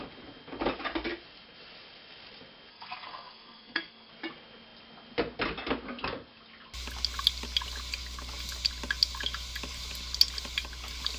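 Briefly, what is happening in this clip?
Coffee poured from a glass coffee-maker carafe into a mug, with several clinks of carafe and mug.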